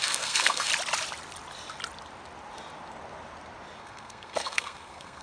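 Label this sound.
fish splashing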